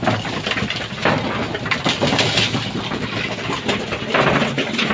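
Flock of racing pigeons feeding at a wooden grain trough: a scatter of pecking clicks and scuffling, with wing flaps and pigeons cooing.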